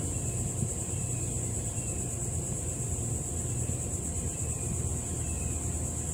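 Steady high-pitched trill of singing insects, an outdoor insect chorus, with faint short falling chirps repeating about once a second.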